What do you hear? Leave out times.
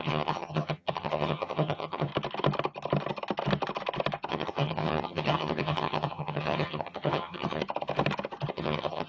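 Fast, continuous typing on a custom keyboard with Gateron Silent Brown switches in a wooden case, at about 113 words a minute: a dense patter of damped keystrokes, picked up through an earphone microphone.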